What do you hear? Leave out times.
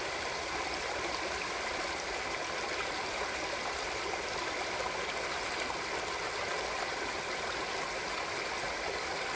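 Small, narrow forest river flowing, a steady, even rush of running water.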